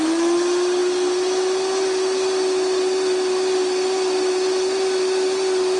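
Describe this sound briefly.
Vitamix blender grinding dry oats into a flour-like powder.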